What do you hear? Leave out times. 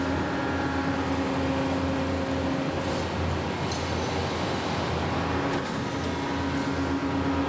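Hydraulic forging press and rail-bound forging manipulator working a hot billet, with a steady low hum from the hydraulic drives.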